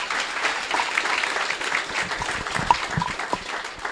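Audience applauding, the clapping thinning out and fading gradually.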